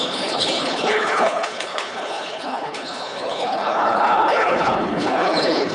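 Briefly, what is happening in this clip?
Basketball game sound in an echoing arena: a ball bouncing on the court under overlapping crowd voices and shouts.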